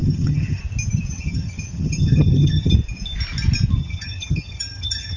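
Wind buffeting the microphone in uneven low gusts, strongest about halfway through, over a light, scattered tinkling of small bells.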